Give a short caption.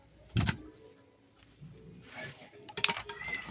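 Scattered clicks and knocks of handling as things are bumped and shifted.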